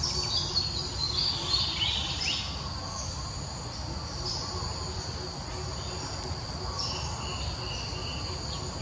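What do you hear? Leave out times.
Outdoor ambience dominated by a steady, high-pitched insect drone, with short bird chirps now and then and a steady low rumble underneath.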